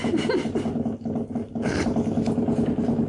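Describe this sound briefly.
Electric power tool motor running with a steady hum, broken several times by louder harsh bursts of noise.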